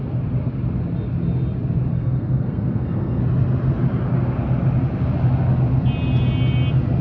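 Steady low rumble of distant engines around an airfield, with a short high-pitched tone about six seconds in.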